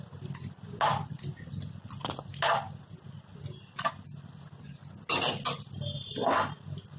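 Metal spatula scraping and knocking against a metal pan while stirring a dry mix of chopped leaves and grated coconut, about half a dozen irregular scrapes, over a low steady hum.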